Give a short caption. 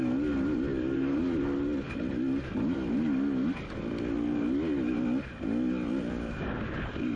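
Off-road dirt bike engine revving up and down as the rider works the throttle, its pitch rising and falling over and over.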